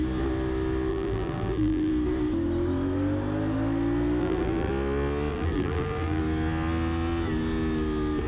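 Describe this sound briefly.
CFMoto 450SR's parallel-twin engine running hard on the move, heard from the rider's seat. Its pitch climbs and falls back several times as the bike speeds up.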